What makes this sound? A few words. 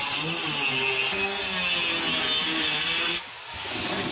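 circular saw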